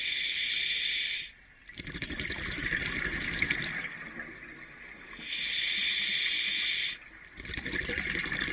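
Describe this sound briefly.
Scuba diver breathing through a regulator underwater.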